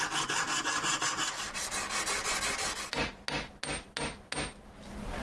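Jeweller's piercing saw cutting through a small metal strip: quick, even rasping strokes, about eight to ten a second. Near the end come five slower, separate, sharper strokes, after which it goes quieter.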